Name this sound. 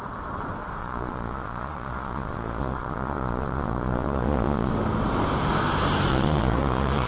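passing car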